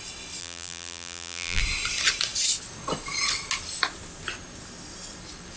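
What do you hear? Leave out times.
Mechanical pencil sketching on sketchbook paper.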